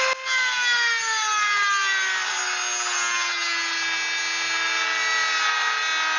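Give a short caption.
Dremel rotary tool in a router attachment running at high speed with a steady high whine.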